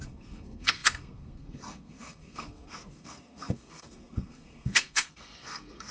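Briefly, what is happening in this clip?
A slicker brush drawn again and again through a cat's fur: a run of short brushing strokes at an uneven pace over a low steady rumble.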